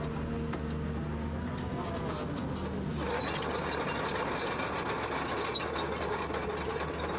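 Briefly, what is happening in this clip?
Heavy machinery engine running steadily.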